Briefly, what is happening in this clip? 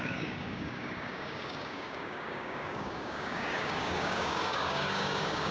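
Road traffic going by.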